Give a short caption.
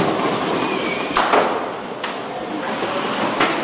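Car assembly-line noise: a steady hiss and hum with scattered sharp clicks and knocks of parts being fitted into a dashboard module.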